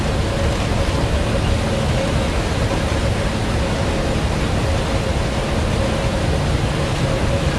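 Automated facade-cleaning machines running on the glass tower: a steady motor drone with a constant whine over a low rumble.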